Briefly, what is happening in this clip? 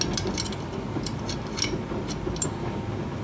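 Small metal clicks and taps as a stainless steel hammer is handled and fitted into the stripped frame of a WE Walther P38 airsoft pistol.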